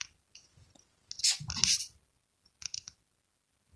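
Soft rustling of fur and bedding as a hand strokes a cat, in three or four short bursts, the longest about one and a half to two seconds in.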